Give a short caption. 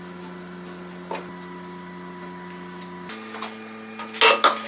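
Hand work on steel parts of a lawn tractor.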